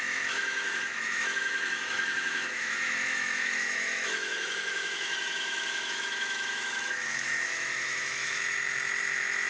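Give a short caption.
Diesel fuel injection pump being driven on an electric test bench, its injectors firing into the graduated test glasses: a steady high whine with a fast chatter that shifts in tone a few times.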